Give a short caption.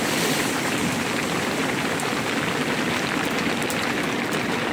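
Steady rain falling.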